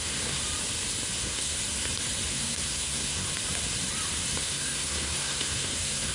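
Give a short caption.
Coconut liquid boiling inside a bamboo tube over a wood fire: a steady sizzling hiss as it froths at the rim and drips down into the flames, with a few small crackles.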